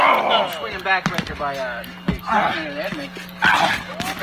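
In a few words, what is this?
shouting voices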